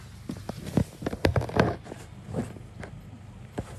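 Bus heard from inside the passenger cabin while driving: a steady low engine drone. Between about one and two and a half seconds in, a cluster of loud knocks and rattles stands out, with one more knock near the end.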